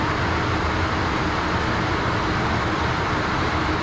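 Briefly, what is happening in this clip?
In-flight cockpit noise of a Learjet: a loud, constant rush of airflow and jet engine noise, with a faint steady hum underneath.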